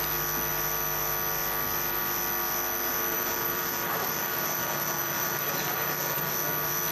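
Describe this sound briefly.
A steady electrical buzz made of many fixed tones, like a hum in the sound system.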